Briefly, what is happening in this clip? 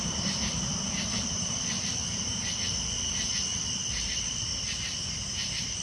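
Crickets chirping in a steady, evenly pulsed chorus.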